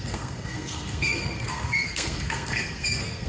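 Table tennis hall ambience: a steady low hum with scattered ball clicks and a few short high squeaks, then a louder knock near the end.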